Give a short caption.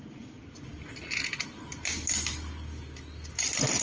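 Wind-up hopping toy chick.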